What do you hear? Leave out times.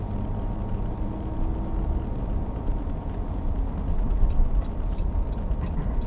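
Car driving, heard from inside the cabin: a steady low rumble of engine and tyres.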